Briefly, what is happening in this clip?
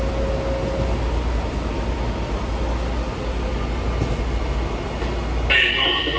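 Washington Metro railcar running between stations, heard from inside the car: a steady low rumble of wheels on rail, with faint whining tones that slowly shift in pitch.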